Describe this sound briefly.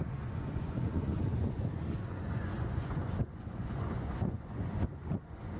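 Steady road and wind noise inside a Tata car's cabin at highway speed, with the engine running under it; the level dips briefly a few times.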